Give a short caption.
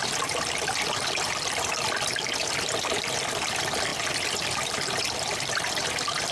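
Water steadily trickling and splashing, an even rushing sound with fine flickers and no sudden events.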